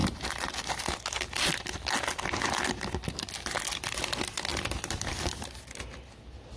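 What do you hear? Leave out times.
Foil wrapper of a Magic.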